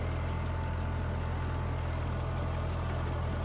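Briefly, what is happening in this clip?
Tractor and towed air-blast orchard sprayer running steadily while spraying: a constant engine hum under the rushing of the sprayer's fan blowing pesticide mist.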